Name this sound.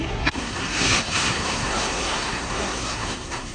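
vehicle and pressure washer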